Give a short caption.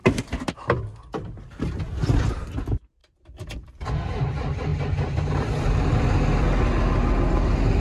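New Holland tractor cab door opening.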